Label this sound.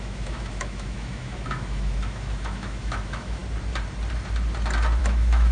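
rain drips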